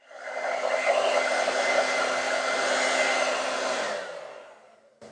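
Handheld hair dryer blowing, drying wet acrylic paint: a steady rush of air with a faint motor hum. It switches on just after the start and runs down to a stop about four and a half seconds in.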